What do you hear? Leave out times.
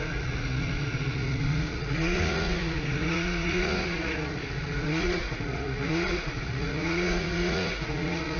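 Snowmobile engine being ridden through deep powder.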